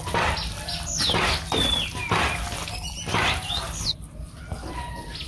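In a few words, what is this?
food mixing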